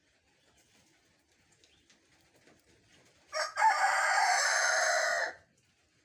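Rooster crowing once, about three and a half seconds in: a short catch, then one flat, drawn-out crow of about two seconds. It is an odd, lazy-sounding, hacking crow, unlike a usual cock-a-doodle-doo.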